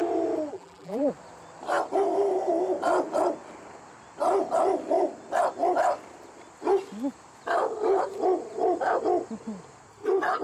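A puppy's long falling cry at the start, then several runs of quick high barks at about four a second, with short pauses between the runs.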